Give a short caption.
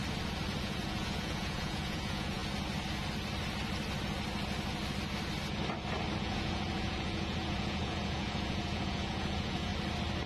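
Large sawmill band saw running steadily as its blade cuts lengthwise through a thick teak slab, a constant machine hum with a dense hiss of the cut.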